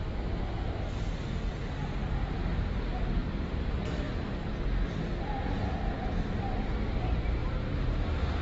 Park after the rain, Traffic Sound, Birds